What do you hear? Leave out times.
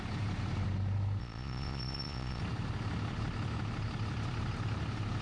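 Pickup truck engine idling in slow, stop-and-go traffic, heard from inside the cab: a steady low hum with a fast, even pulse.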